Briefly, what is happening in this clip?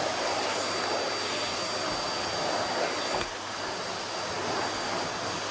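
Miele bagged canister vacuum cleaner running on carpet: a steady motor whine with a high tone.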